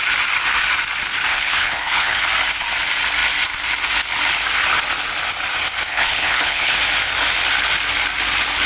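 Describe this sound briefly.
Pieces of snakehead fish deep-frying in hot oil in a wok, a steady sizzle with many crackles and pops all through.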